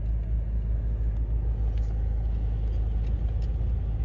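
Lorry driving at steady speed, heard from inside the cab: a constant low engine and road rumble with a few faint light rattles.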